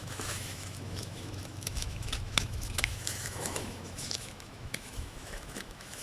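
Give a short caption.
Rubber-gloved hands handling and trimming freshly picked mushrooms with a knife: soft rustling and crinkling with many small sharp clicks and snaps.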